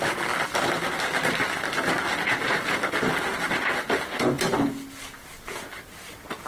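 A wheelbarrow rattling and clattering as it is pushed over rough gravel, with a few louder knocks before it stops about four and a half seconds in.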